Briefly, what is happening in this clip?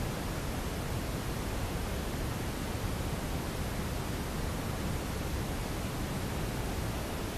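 Steady, unchanging hiss of pink noise.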